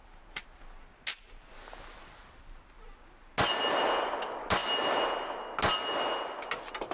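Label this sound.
pistol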